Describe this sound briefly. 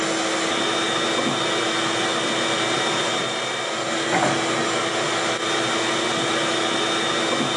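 A woodworking machine running steadily, one of its tones falling away as it spins down.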